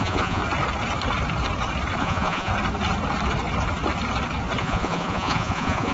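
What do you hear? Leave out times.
Steady rain falling on a street, an even hiss with scattered small drip and splash clicks.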